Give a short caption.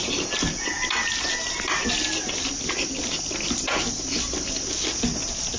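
Close-up open-mouthed chewing and lip-smacking of a man eating rice and smoked pork by hand, with many short wet smacks and clicks at an irregular pace over a steady high hiss.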